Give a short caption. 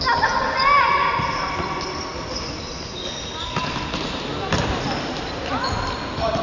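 Futsal game on an indoor court: players shouting and calling to each other, with the ball thudding off feet and bouncing on the hard floor, echoing around a large sports hall.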